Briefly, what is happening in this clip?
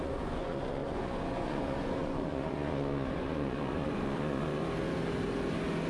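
Motorboat running steadily at speed: a constant engine drone over the rush of water and spray along the hull.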